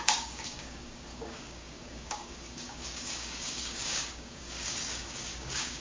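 A few sharp clicks as a plastic water bottle is handled and opened, then a faint trickle of water being poured from it into a small amber glass bottle in the second half.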